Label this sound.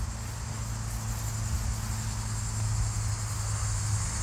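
insect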